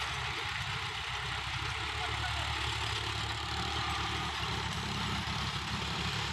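Diesel engines of Sonalika tractors running steadily while driving rotary tillers, the tines churning the soil.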